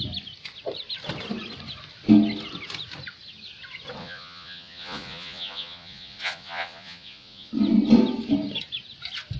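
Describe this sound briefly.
Chicks peeping in many quick high chirps, with adult hens clucking now and then.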